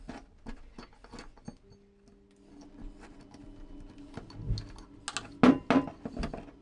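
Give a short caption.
A thin metal tool scraping and picking rust and dried crud out of the corroded pivot casting of an old potato slicer, a dense run of small metal-on-metal clicks and scrapes.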